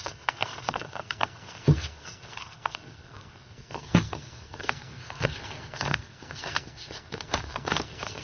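A pet mouthing and pushing a plush popcorn toy around on newspaper: irregular paper rustling and crinkling, with two louder thumps about one and a half and four seconds in.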